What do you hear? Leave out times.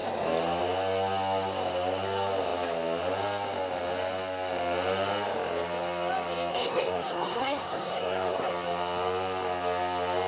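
Chainsaw running steadily.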